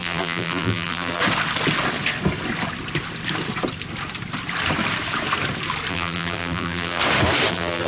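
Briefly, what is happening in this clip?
Water splashing and sloshing as a dense mass of fish thrashing in shallow water inside a net enclosure, with a dip net scooping through them. Louder bursts of splashing come and go, with many small splats and flicks throughout.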